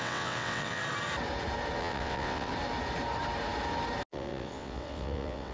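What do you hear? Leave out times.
Subway station ambience.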